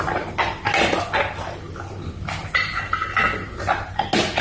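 Bernese mountain dog snuffling and licking at kibble on a plate, with irregular small clicks and scrapes of its muzzle and the food against the plate, and one louder knock near the end.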